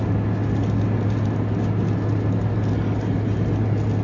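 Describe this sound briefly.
Jet airliner cabin noise in cruise flight: the steady rush of the engines and airflow, with a constant low hum and no change throughout.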